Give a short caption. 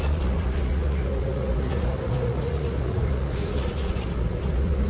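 Inside a 2005 New Flyer C40LF transit bus under way: the steady low drone of its Cummins Westport C Gas Plus natural-gas engine and Allison automatic transmission.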